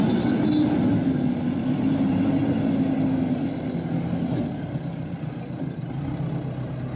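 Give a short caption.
JCB 3DX backhoe loader's diesel engine running as the machine moves about.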